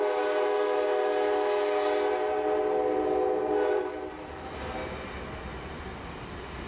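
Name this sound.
train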